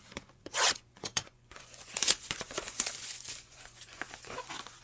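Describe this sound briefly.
A trading card box being torn open by hand and its foil-wrapped card pack crinkling as it is lifted out and handled.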